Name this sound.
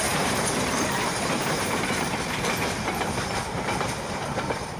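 steam train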